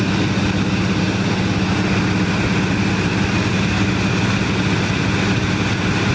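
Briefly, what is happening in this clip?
De Havilland Canada DHC-2 Beaver floatplane's engine and propeller droning steadily in cruise, heard from inside the cabin.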